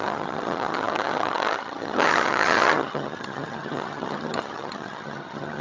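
Wind rushing over the microphone of a bike-mounted camera while riding, an uneven buffeting hiss, with a louder, brighter rush lasting under a second about two seconds in.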